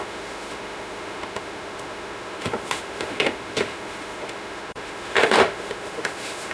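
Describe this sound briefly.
Irregular clicks and snaps of plastic clips and a pry tool as a laptop's case is prised apart along its seam.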